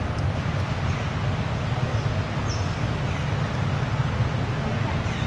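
Outdoor ambience: a steady low rumble and hiss, with two brief high chirps, one about three seconds in and one near the end.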